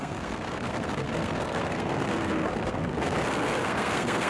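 Car travelling at highway speed: a steady rush of wind and tyre noise that grows gradually louder.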